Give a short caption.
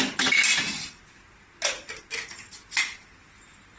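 A few knocks and clatters of kitchen utensils.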